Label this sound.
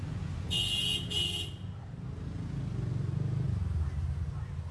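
traffic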